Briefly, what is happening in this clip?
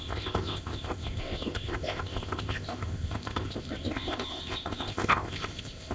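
A flock of chickens clucking, with chicks peeping in runs of short, evenly repeated high notes. A few sharper, louder calls that sweep down in pitch break in now and then.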